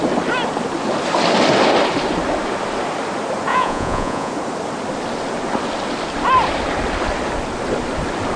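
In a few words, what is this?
sea waves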